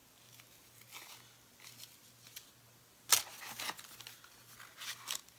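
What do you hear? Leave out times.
Paper craft supplies and their packaging being handled: soft rustling and crinkling, mostly quiet.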